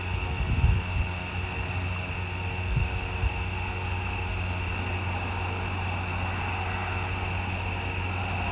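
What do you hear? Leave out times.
Evening insect chorus.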